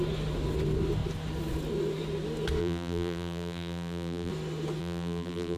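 Pouter pigeons cooing over and over in warbling phrases. A steady low hum runs underneath, and there is a single sharp click about two and a half seconds in.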